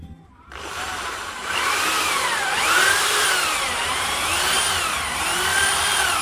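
Handheld electric drill with a large bit boring into the wooden body of a phin; the motor starts about half a second in and its whine rises and falls in pitch roughly once a second as the bit bites into the wood.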